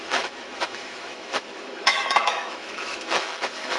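Kitchen clatter as diced carrots are tipped into a stainless steel soup pot: several clinks and knocks of a dish against the pot, the loudest about two seconds in with a brief metallic ring.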